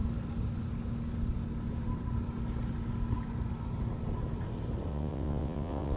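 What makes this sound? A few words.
wind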